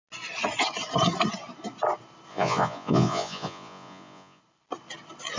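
Paper picture book being handled and its pages turned: irregular rustling and scraping for about four seconds, a brief drop-out, then fainter rustling near the end.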